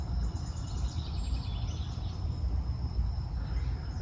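Ambient noise: a steady low rumble with faint, high bird chirps about a second in and again near the end.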